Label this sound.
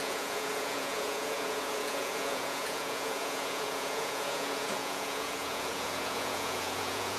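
machinery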